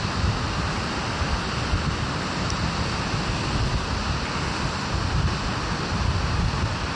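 Wind buffeting the microphone in uneven gusts, over a steady rushing noise of wind.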